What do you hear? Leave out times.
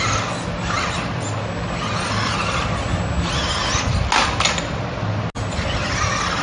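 Electric motor and gearbox whine of RC crawler trucks, rising and falling in surges as they drive the climbing obstacle.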